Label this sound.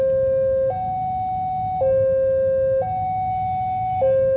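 level crossing alarm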